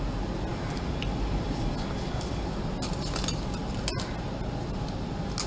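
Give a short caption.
Steady low background rumble.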